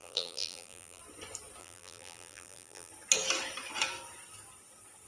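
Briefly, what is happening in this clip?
Light clicks and knocks of kitchen utensils being handled.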